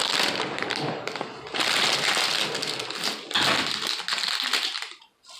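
Plastic candy packaging crinkling as it is handled, in three stretches with short pauses between.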